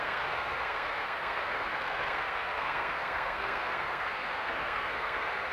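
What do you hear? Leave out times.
Steady rushing noise of even loudness, with no distinct knocks, voices or tones.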